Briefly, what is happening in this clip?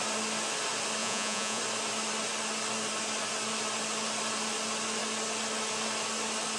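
Countertop blender running steadily on its high setting, blending frozen strawberries, bananas and coconut water into a smoothie, with a steady motor hum under the whir.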